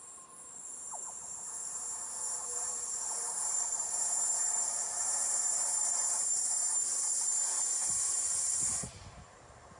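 Rails hissing loudly ahead of an approaching electric commuter train, a high hiss with a thin steady whistle in it that builds over the first few seconds, holds, then cuts off suddenly about nine seconds in.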